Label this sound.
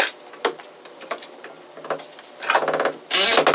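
power drill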